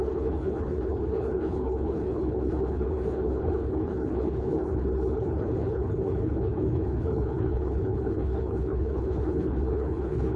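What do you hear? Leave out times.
The Dash 8-400's Pratt & Whitney PW150A turboprop engines and propellers drone steadily, heard from inside the cabin while the aircraft taxis at low power.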